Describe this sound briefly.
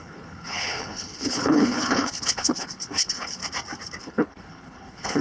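Clothes on hangers being handled on a drying rail.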